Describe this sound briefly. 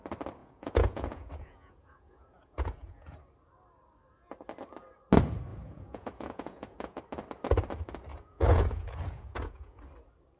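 Aerial firework shells bursting overhead in clusters of sharp booms with crackling tails.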